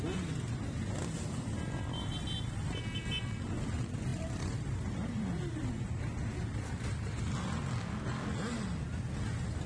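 A long procession of motorcycles passing at low speed, many engines running together as individual bikes rev up and drop back. A horn toots twice about two seconds in.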